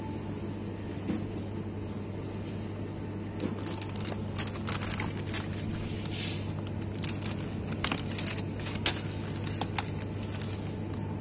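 Supermarket ambience: a steady low hum, with scattered short clicks and rustles, the sharpest about eight and a half seconds in.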